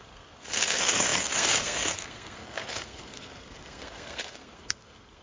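Plastic bag and aluminium foil crinkling as they are handled. The crinkling is loudest for about a second and a half starting about half a second in, with shorter rustles after it and one sharp click about four and a half seconds in.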